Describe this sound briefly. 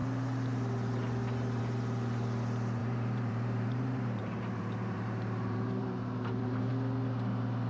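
Stihl MS 661 C two-stroke chainsaw revving up and down and bucking through a log, its pitch dropping under load while cutting.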